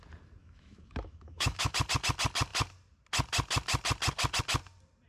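Airsoft rifle firing two bursts of rapid, evenly spaced shots, about seven or eight a second, with a short pause between them.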